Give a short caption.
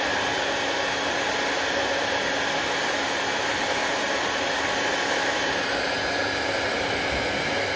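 Handheld hair dryer blowing steadily close by: a full rush of air with a faint steady whine in it. The tone of the rush shifts slightly a few times as the dryer is moved around the hair.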